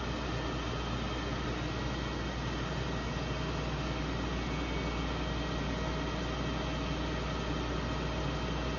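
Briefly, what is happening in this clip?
Truck-mounted concrete boom pump's engine and hydraulics running steadily as the boom unfolds and extends.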